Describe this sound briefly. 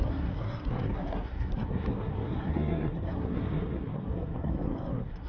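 Wind buffeting the GoPro Hero 3 microphone on a fast downhill mountain-bike descent, mixed with the Bergamont BigAir 6.1's tyres rumbling over dirt and loose gravel.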